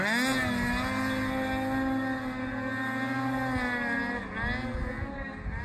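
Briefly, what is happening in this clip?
Turbocharged Ski-Doo Summit 850 two-stroke snowmobile engine at high revs, heard on board while climbing a snowy slope, its pitch rising and falling with the throttle.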